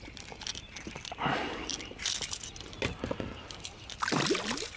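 Light clicks and metallic rattles of a silver lure and its hooks being worked free of a small pike's mouth by hand. A brief louder sound comes a little after four seconds in, as the fish is lowered back into the water.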